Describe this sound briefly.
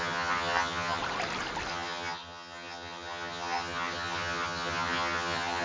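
Small river flowing, a faint steady rush of water with little trickles and splashes.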